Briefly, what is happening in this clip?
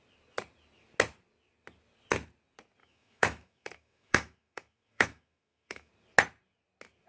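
A steel claw hammer strikes a motorcycle drive chain resting on a wooden block, knocking out a link pin to shorten the stretched chain.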